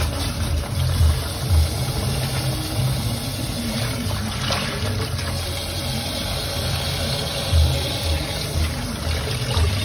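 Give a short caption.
Pot of soup bubbling at a boil, an irregular run of soft low blips, with a few sharp clicks.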